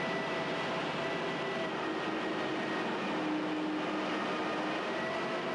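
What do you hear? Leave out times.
Menck cable-operated crawler crane running steadily under load while it works a wrecking ball.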